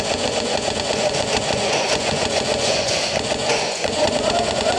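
Airsoft guns firing on full auto: a continuous, even rapid rattle of shots, about a dozen a second.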